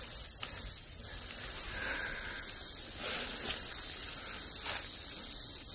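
Crickets singing, a steady continuous high trill with a fainter pulsing insect call above it, and a few faint rustles of footsteps in leaf litter.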